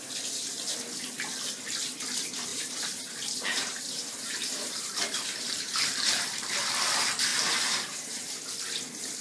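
Handheld bathtub shower spraying water onto a wet papillon's coat and into the tub: a steady hiss of running water that rises and falls in level, loudest a little past the middle.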